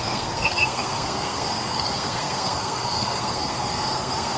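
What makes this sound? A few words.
ambience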